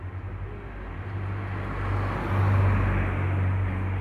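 A road vehicle passing by, its engine hum and tyre noise building to a peak around the middle and easing off.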